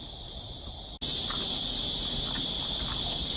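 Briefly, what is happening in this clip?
Outdoor insect chorus, a steady high-pitched buzzing with faint rustles underneath.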